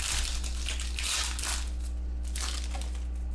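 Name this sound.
card pack wrapper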